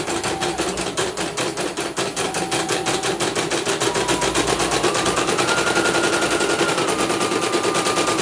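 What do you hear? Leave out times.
CNY portable computerized embroidery machine stitching a design: a fast, even clatter of needle strokes under a steady motor hum.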